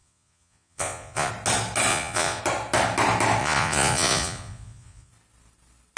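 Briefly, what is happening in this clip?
Mallet striking a wood chisel as it chops into a wooden strip.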